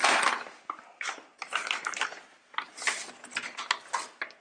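Plastic foil protein-powder bag crinkling and rustling in irregular bursts as it is pulled open at the top.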